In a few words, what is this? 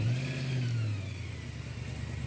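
car engine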